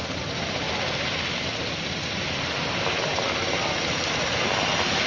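Military helicopter flying low over a landing field where MV-22 Osprey tiltrotors stand with rotors turning: a steady, loud drone of rotors and turbine engines.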